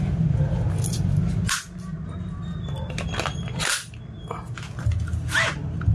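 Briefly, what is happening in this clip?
Handling an E&C Glock 17 Gen 5 gas blowback airsoft pistol: light clicks and rustles from the plastic gun and its tags.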